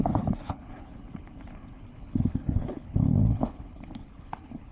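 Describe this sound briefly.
Wind buffeting a camera microphone: irregular low rumbles, with scattered short knocks and clicks.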